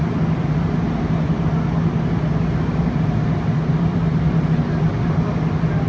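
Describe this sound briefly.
Electric DART light rail car rolling slowly past at close range, a steady low hum over rumbling wheel noise.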